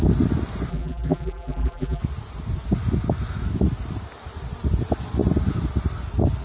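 Honey bees buzzing around a hive entrance and its entrance feeder, under frequent irregular low bumps and rumbles.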